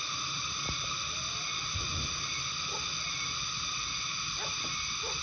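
Chorus of cicadas singing, a steady high-pitched buzz that holds level throughout. Faint short chirps sound now and then beneath it.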